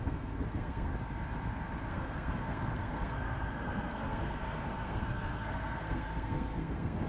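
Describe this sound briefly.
Mariner outboard motor running as a bass boat travels along the river, with wind rushing over the microphone.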